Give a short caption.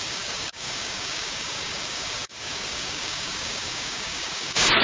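Steady static hiss, like white noise.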